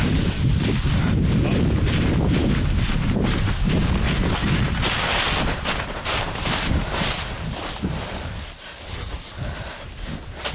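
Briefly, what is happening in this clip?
Heavy rustling of footsteps pushing through tall dry grass.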